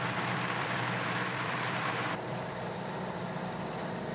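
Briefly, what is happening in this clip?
Wind and waves.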